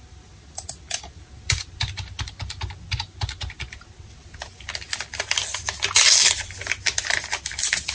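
Quick light clicks and taps of hands handling small things on a desk, with a louder burst of paper rustling about six seconds in.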